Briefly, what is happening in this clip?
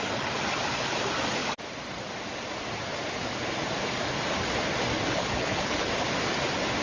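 Stream water rushing over rocks in small cascades, a steady loud rush.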